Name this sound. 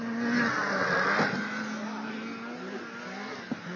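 snowmobile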